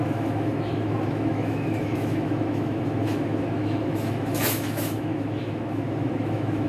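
Steady low mechanical hum from a running motor, with a brief sharp click about four and a half seconds in.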